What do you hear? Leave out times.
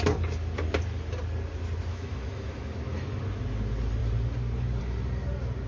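Plugs and cables clunking as they are handled at an amplifier rack.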